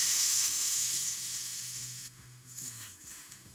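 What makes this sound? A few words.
hot oil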